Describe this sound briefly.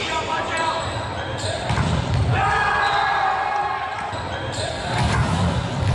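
Indoor volleyball rallies echoing in a gym hall: players' voices shouting and calling over the sharp smacks and thuds of the ball being played.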